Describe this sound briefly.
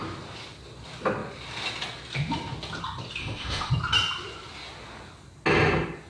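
Scattered clinks and knocks of metal church vessels being handled at the tabernacle.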